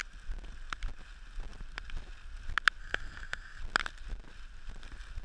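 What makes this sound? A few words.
wind noise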